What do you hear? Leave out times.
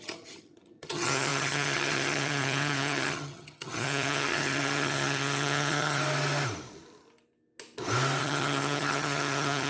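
Countertop blender blending a fruit smoothie.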